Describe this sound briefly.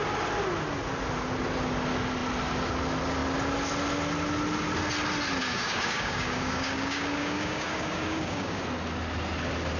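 A Norfolk Southern freight locomotive's air horn sounds two long chord blasts.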